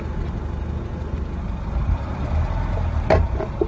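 Car engine running with a steady low rumble, and a few sharp clicks near the end.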